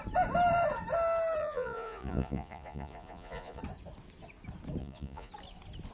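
A rooster crows once, a call of about two and a half seconds that ends in a long falling note. It is followed by wind buffeting the microphone.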